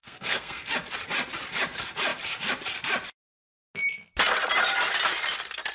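Hand saw cutting through wood in rapid, even back-and-forth strokes for about three seconds. It stops, and after a short pause a sudden loud shattering crash follows, with a spill of fragments trailing off.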